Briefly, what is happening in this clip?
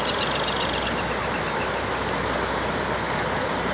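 Outdoor ambience by a flooded river.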